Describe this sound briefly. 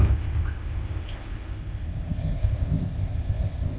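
Steady running noise of a passenger train coach in motion, heard inside a compartment: a deep wheel-and-track rumble with a faint steady hum over it.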